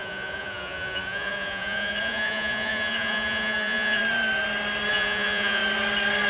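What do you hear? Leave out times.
The twin electric motors and propellers of an E-flite V-22 Osprey RC tiltrotor whine steadily and grow louder as the model comes close and hovers.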